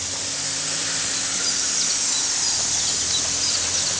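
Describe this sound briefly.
Steady hiss of a garden hose's water jet spraying.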